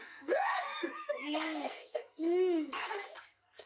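Men laughing hard, with coughing mixed in among the laughs, in several loud vocal bursts.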